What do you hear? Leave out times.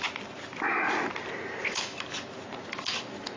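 Small metal airsoft rifle parts being handled and worked by hand: scattered light clicks and ticks.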